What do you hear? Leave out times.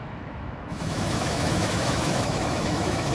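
Steady outdoor background noise with a low rumble.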